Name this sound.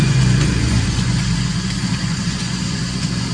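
vehicle engine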